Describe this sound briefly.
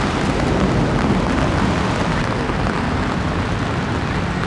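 Steady rain falling on a wet path and grass, an even hiss.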